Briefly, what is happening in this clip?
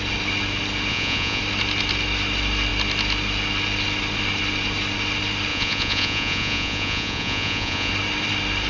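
Steady motor hum with an even hiss from running aquarium equipment.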